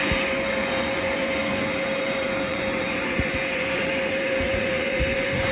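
Wet/dry shop vacuum running steadily, a rush of air with a constant high whine, as it sucks debris out of an air handler's condensate drain pan. A few light knocks sound under it.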